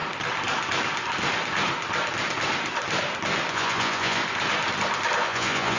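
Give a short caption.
Speed bag punched continuously: a fast, unbroken rattle of thuds as the fists and bag strike the wooden rebound board.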